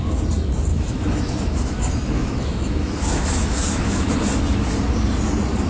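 Pencil writing on paper: faint scratching and rubbing of the lead and hand on the sheet, a little louder for about a second around three seconds in.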